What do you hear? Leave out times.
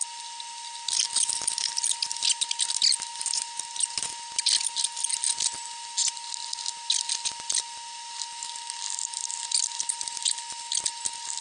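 Hands handling wires and small parts at a workbench: scattered clicks, rustles and light clatters in clusters, over a faint steady high-pitched tone.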